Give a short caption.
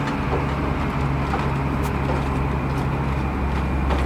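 A faint low rumble.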